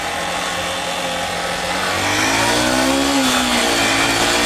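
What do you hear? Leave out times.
Motorcycle engine ticking over at a stop.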